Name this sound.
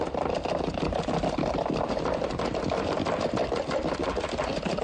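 horse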